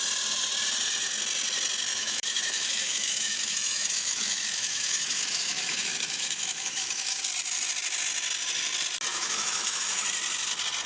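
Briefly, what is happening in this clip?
Battery-powered Trackmaster toy tram's small electric motor and plastic gears whirring steadily as it runs along the track, with a whine that wavers slightly in pitch.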